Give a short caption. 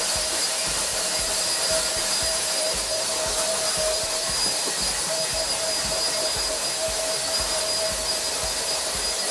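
Vacuum cleaner running steadily while its floor nozzle is worked over a carpet: a constant rush of air with a steady whine on top.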